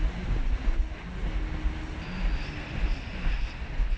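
Yamaha jet ski's engine running under way on choppy open water, its pitch wavering up and down, with heavy uneven low buffeting from wind and chop on the camera.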